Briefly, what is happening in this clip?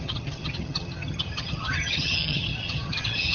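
Small birds chirping and calling repeatedly.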